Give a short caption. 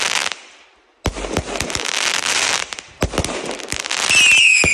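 Fireworks going off: a dense run of sharp pops and crackling bangs from aerial shells and rising comets.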